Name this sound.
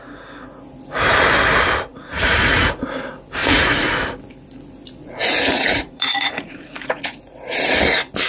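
noodle slurping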